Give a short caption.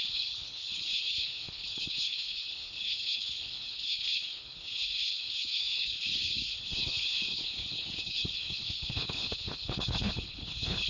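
Dense insect chorus: a loud, steady shrill hiss that fills the air without a break.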